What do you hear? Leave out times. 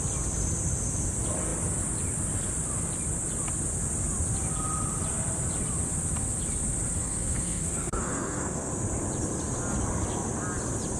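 Steady high-pitched drone of a summer cicada chorus.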